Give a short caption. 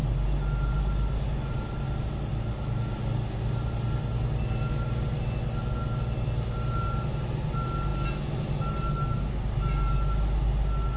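Truck engine running steadily while driving, heard from inside the cab as a strong low rumble.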